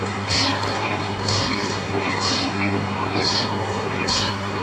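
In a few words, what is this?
sparrow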